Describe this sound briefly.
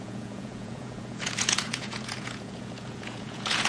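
Clear plastic wrapping crinkling in two short spells.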